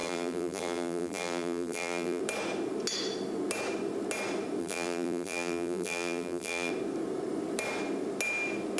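A hand hammer forging a red-hot bar of forge-welded spring steel on an anvil into a knife blade. The blows fall in an even rhythm of about two a second, each with a short metallic ring, over a steady low rushing noise.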